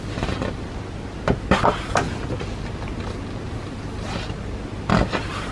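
Photobook pages being turned by hand: a few short paper rustles and flaps, with a sharper tap a little under two seconds in and another rustle near the end.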